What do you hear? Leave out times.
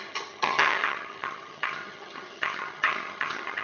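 Screwdriver clicking and scraping on the screws around the flange of a small cement mixer's metal drum as the screws joining the upper and lower drum halves are tightened, with irregular clicks and light metallic pings from the drum.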